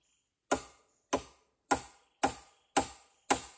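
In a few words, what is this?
hand tool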